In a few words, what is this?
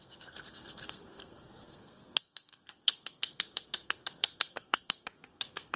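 scratching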